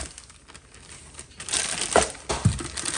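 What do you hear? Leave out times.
Plastic zipper-lock bags full of raw meat crinkling and rustling as they are handled, with several sharp knocks.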